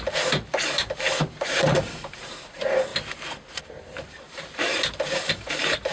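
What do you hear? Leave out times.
Spyderco Para Military 2's Maxamet blade slicing through natural-fibre rope on a weighted cutting-test rig: a run of short rasping cuts in groups. A few sharper knocks stand out.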